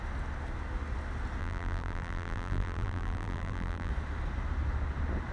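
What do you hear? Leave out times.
Steady low rumble with an even hiss of outdoor background noise, without clear events or changes.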